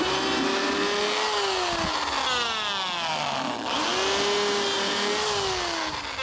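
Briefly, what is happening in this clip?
Corded electric drill with a 1/8-inch countersink bit boring pilot holes through seasoned eastern red cedar, one hole after another.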